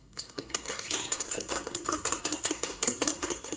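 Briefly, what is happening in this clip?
A utensil beating raw eggs and oats in a glass bowl: rapid clinking and scraping against the glass, stopping briefly a few times.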